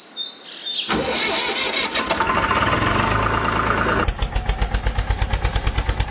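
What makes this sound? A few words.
engine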